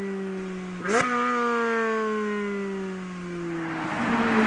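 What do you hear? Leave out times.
2023 Chevrolet Corvette Z06's 5.5-litre LT6 flat-plane-crank V8 running hard, its exhaust pitch climbing and falling through several gear changes.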